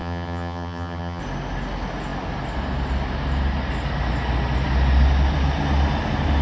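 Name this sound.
train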